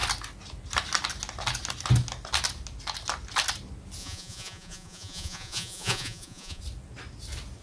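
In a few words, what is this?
paper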